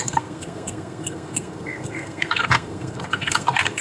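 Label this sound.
keyboard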